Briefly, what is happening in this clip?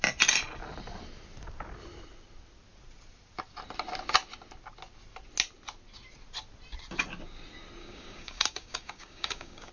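Irregular small clicks, taps and scrapes of a FlySky FS-GT3C radio transmitter's plastic battery compartment being handled as its battery is fitted in.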